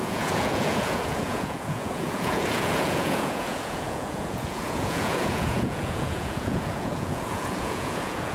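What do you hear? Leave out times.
Small waves breaking and washing up over a pebble beach.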